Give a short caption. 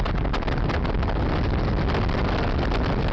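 Wind buffeting the camcorder microphone at the side window of a car driving at road speed.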